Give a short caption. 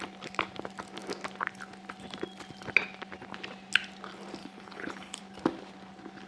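Close-miked eating of sheep's trotters: wet chewing and lip smacking, with sharp clicks as the gelatinous meat is pulled apart by hand and bitten. A steady faint hum runs beneath.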